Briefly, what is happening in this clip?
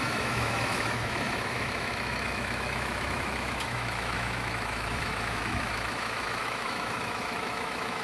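Farm tractor's diesel engine running steadily while its front-end loader lifts a large square straw bale.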